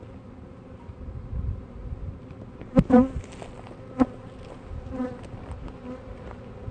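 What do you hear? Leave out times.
Swarm of Russian honey bees buzzing around a hive box in a steady hum.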